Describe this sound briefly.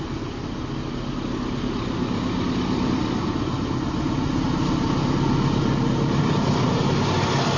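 A CC201 diesel-electric locomotive hauling passenger coaches approaches and passes close by at speed.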